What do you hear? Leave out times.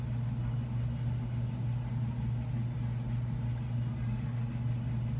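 A steady low hum at an even level, with nothing else over it.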